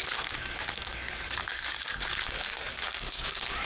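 Foil wrapper of a Bowman baseball card pack crinkling and tearing as it is opened by hand, in quick irregular crackles.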